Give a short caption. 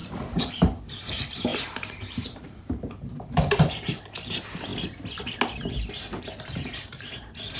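Shiba Inus' claws clicking and pattering on wooden stairs as the dogs move about. The taps are irregular.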